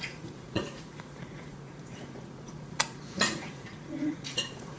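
Toddler eating spaghetti with her hands: faint, scattered taps and smacks of fingers on the high-chair tray and mouth chewing, with one sharper tap about three seconds in.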